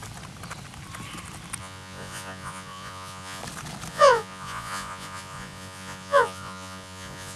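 Parakeets calling at the nest: two loud, short calls that fall in pitch, about two seconds apart, over soft wavering chirps.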